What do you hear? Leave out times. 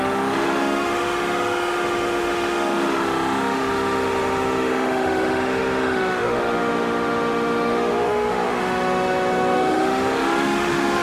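Engine held at high revs during a smoke-show burnout, spinning the tyres against the ground to make smoke.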